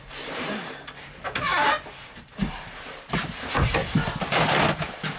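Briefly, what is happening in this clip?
Footsteps and scattered knocks as a heavy feed sack is carried in.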